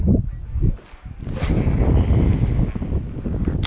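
Wind rumbling on the microphone and water moving around a boat on an open lake, with one sharp click near the end.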